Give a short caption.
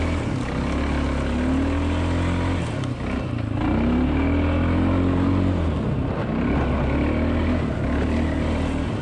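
ATV (quad) engine being ridden along a trail, revving up and down; its pitch climbs again and again with bursts of throttle.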